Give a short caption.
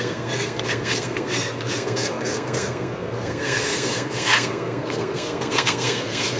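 Pencil drawing on corrugated cardboard: a run of scratchy strokes, some short and some drawn out.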